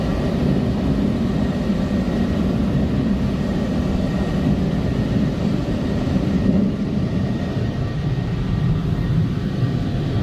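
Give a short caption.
North Wind car wash dryer's blowers running, a loud steady rush of air with a high whine from the fans, heard from inside the car.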